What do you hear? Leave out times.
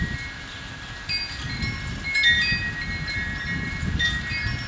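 Wind chimes ringing, many overlapping tones struck at irregular moments, over a low rumble of wind on the microphone.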